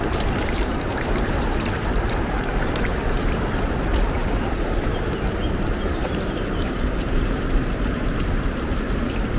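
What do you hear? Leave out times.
Steady rushing water with a deep rumble underneath.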